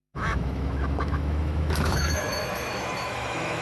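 Indian runner ducks quacking in short calls, followed about two seconds in by a sharp knock with a high ringing tone that fades over about a second.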